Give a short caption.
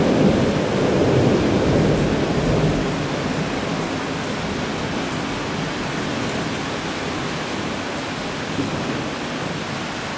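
Heavy summer downpour, a steady hiss of rain, with rolls of thunder.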